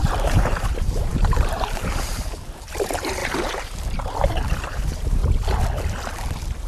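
Wind buffeting the microphone on a kayak: a loud low rumble that comes in suddenly about a third of half a second in and keeps gusting.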